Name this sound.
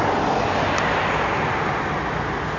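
engine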